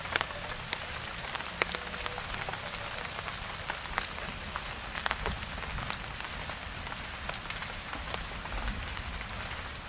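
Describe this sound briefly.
Rain falling steadily, with many small drop ticks pattering on leaves and ground.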